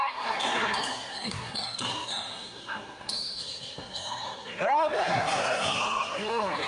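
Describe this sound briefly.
A basketball bouncing on a gym's hardwood floor during play.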